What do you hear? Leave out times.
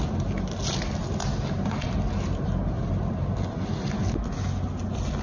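Disposable diaper crinkling and rustling in short, irregular crackles as it is handled and its tabs are fastened.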